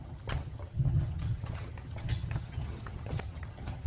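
Footsteps of two people walking across a wooden stage floor: a few faint, soft low thuds with light clicks.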